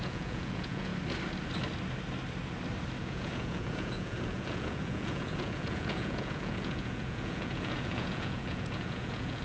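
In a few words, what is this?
vehicle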